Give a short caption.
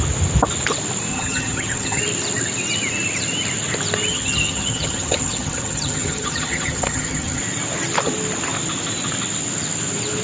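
Wildlife around a forest lake.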